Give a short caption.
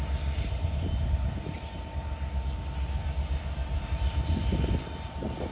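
Canadian National SD70M-2 diesel-electric locomotive's EMD 710 two-stroke prime mover running just after startup: a deep, steady rumble with a steady whine above it.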